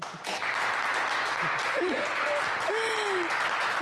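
Audience applauding, starting suddenly just after the start, with a few short shouted cheers over it.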